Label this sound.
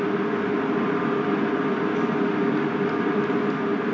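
machine hum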